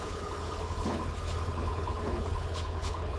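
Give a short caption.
Steady low machine hum with a thin steady whine over it, from equipment running in a lure factory's paint room.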